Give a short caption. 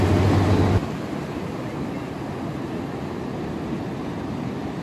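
Shallow ocean surf washing and swishing around bare feet wading at the water's edge.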